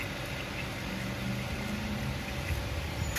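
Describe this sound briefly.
Steady low rumble of road traffic, with a few faint short bird chirps.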